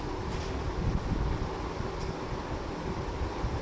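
Steady low rumbling hum of a room air conditioner, with a few faint brief sounds of movement.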